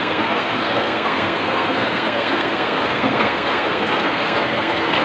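Heavy rain falling, a steady, dense hiss with no breaks.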